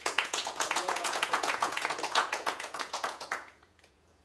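Audience applauding with many quick, overlapping claps, dying away about three and a half seconds in.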